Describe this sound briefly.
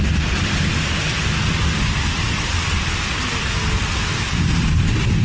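Heavy rain falling steadily.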